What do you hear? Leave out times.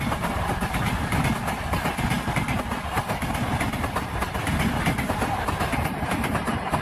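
Wheels of a passing train knocking on the rail joints, steady and unbroken.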